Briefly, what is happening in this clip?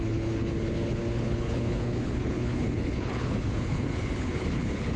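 Motorcycle engine running at a steady road speed under heavy wind noise.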